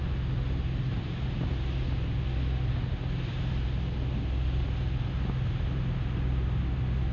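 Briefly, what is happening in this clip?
Sea Ray Sundancer cruiser under way: a steady low drone from its inboard engine, with water rushing along the hull and wind buffeting the microphone.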